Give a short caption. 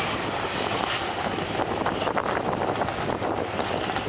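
Diesel pickup truck pulling a weight sled at full throttle.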